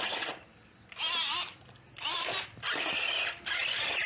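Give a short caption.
Electric drive motors and gearboxes of a 1:16 four-wheel-drive twin-sided stunt RC car whining in short bursts as it is driven, the pitch rising and falling with each burst.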